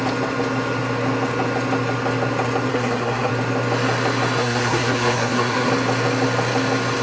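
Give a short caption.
Metal lathe running at a steady speed, its motor and gearing giving a constant hum, while the tool is fed into a part turning in the chuck.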